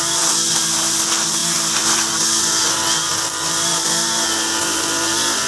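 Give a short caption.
Backpack brush cutter with a Mitsubishi TU43 two-stroke engine running steadily, its nylon line head cutting grass.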